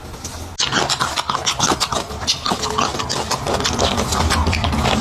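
Close-miked eating sounds of braised beef marrow bones: a dense run of wet mouth clicks and smacks, starting about half a second in.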